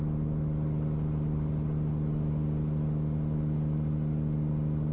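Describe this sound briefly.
Straight-piped Cummins diesel of a Peterbilt 379 semi truck cruising at steady highway speed, heard from the cab: a deep, even exhaust drone holding one pitch.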